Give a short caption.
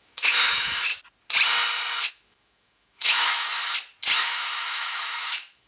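DeWalt DCF887 18V brushless impact driver spinning with no load on its top speed setting, so the hammer mechanism does not engage. The trigger is pulled in four short bursts, each a steady whir that starts and stops sharply.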